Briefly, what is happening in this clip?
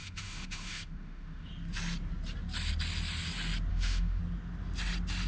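Aerosol spray-paint can spraying through a homemade spray grip: a hiss in repeated bursts with many short breaks.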